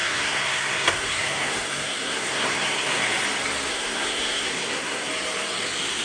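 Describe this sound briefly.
Dyson Ball upright vacuum cleaner running on carpet.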